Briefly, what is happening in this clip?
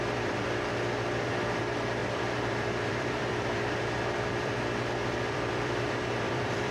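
Steady, loud industrial drone of the machinery around an aluminium holding furnace: a constant low hum with a higher steady tone over a dense hiss, unchanging throughout.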